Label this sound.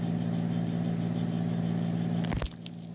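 motor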